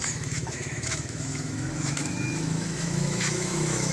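A vehicle engine running, its hum growing steadily louder as it draws closer, with a few light clicks.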